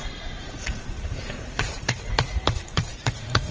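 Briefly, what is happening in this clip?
Knife chopping on a wooden board: a few loose knocks.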